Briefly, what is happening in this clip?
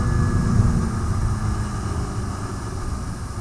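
Sport motorcycle riding at road speed: a steady rush of wind on the microphone, with the engine note underneath.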